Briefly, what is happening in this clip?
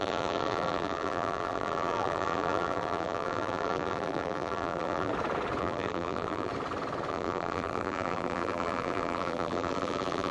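Small wooden passenger boat's engine running steadily under way, a continuous loud mechanical drone.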